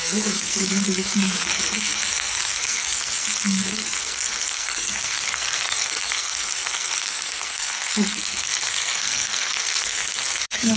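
Chicken pieces and vegetables sizzling in a nonstick frying pan, a steady hiss. Near the end, after a brief dropout, a utensil stirs the pan and the sizzling gets louder.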